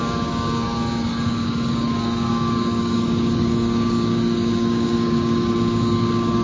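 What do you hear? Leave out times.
Hydraulic power unit of a scrap car baler running idle: the electric motor and hydraulic pump make a steady hum with a whine of several held tones, with no pressing stroke.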